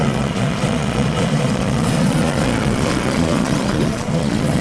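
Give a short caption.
Kawasaki Mach II S2 350SS two-stroke triple on Rooney expansion chambers running together with a Kawasaki Zephyr 400.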